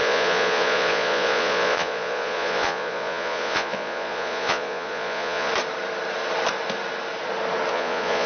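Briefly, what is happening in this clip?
Hydraulic log splitter running with a steady hum, with sharp cracks and knocks as the wedge forces a log apart.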